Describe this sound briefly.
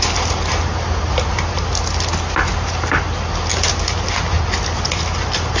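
Paper crinkling and rustling as hands twist and fold brown paper around a firework tube.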